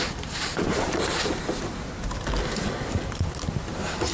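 Handling noise as a BenQ EW2775 monitor is turned around on its stand: scattered light clicks and knocks of hands on the plastic casing and stand, with a short swish near the end.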